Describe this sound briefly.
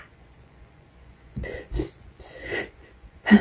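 A person sneezing several times, with short breathy catches of a sneeze buildup between the sneezes.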